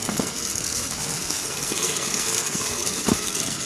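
Small wheels of a Razor Power Rider electric trike rolling and rattling on concrete as it is pushed by hand with its motor off, with a couple of light knocks.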